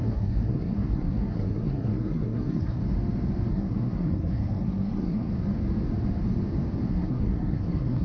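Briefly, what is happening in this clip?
Steady jet airliner cabin noise heard from a window seat over the wing: an even, low rumble of engines and airflow during the descent.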